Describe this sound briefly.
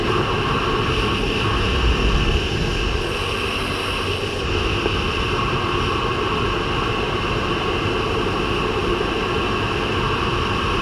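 Ducati Hyperstrada motorcycle riding at a steady cruise: the L-twin engine running under even throttle beneath a steady rush of wind over the bike-mounted camera.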